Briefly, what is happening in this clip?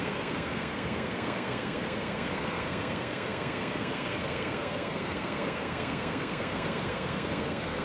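Waterfall: water cascading over rock in a steady, loud rush.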